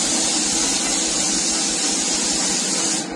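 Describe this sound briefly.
Gravity-feed spray gun hissing as compressed air atomises paint onto a panel.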